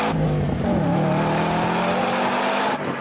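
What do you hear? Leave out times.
Nissan GT-R R35's twin-turbo V6 being driven hard, its engine note climbing sharply and falling back again and again as the car accelerates and lets off.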